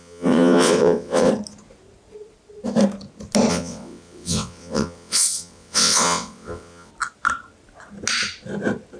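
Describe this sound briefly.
Aluminium Sun Crush grape sparkling drink can being handled and its ring-pull tab worked open.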